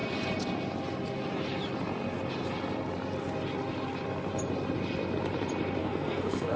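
A steady mechanical drone of engines running, level and unbroken.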